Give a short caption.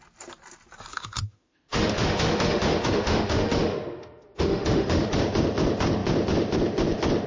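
AR-style rifle fired rapidly.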